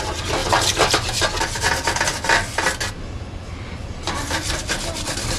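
A bicycle chainring being scrubbed clean in a parts-washer tank: quick scratchy rubbing strokes, broken off for about a second midway before starting again.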